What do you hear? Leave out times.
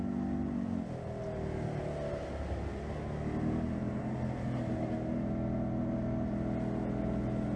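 Boat engine running steadily with the boat under way.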